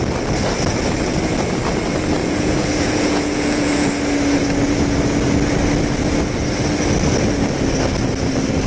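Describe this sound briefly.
Kawasaki Ninja 250R parallel-twin engine pulling away.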